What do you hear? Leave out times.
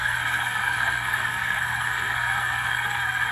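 Metal fidget spinner spinning flat on a surface, its bearing giving a steady whirring hum with several held tones.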